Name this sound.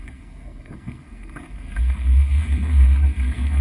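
wind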